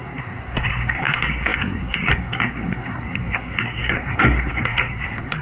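Origami paper crinkling and crackling under the fingers as it is folded and creased: irregular small ticks and rustles, several to the second.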